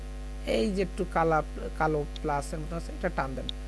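Steady low electrical mains hum from the recording chain, with a voice speaking over it in short phrases.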